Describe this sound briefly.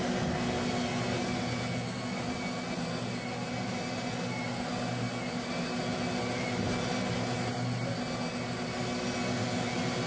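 Long-reach electric drywall sander running steadily against a ceiling, together with the shop vacuum drawing dust through its hose: a constant motor whine over a steady rushing hiss.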